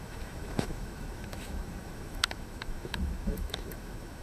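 Ballpoint pen working on paper: faint scratching with scattered small ticks and taps as the pen and hand move over the sheet, the loudest tick about halfway through.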